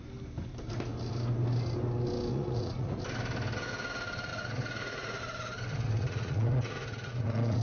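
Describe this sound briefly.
Electric key-duplicating machine cutting a key: its motor hums steadily while the cutter grinds into the key blank.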